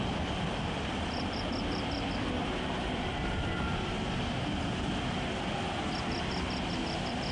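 Steady distant rumble of an Airbus A350-900's Rolls-Royce Trent XWB engines on final approach. Two runs of rapid high chirps, about five a second, come in about a second in and again about six seconds in.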